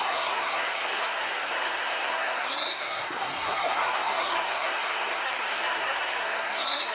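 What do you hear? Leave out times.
Basketball arena game sound: steady crowd noise with sneakers squeaking in short chirps on the hardwood court and a ball bouncing.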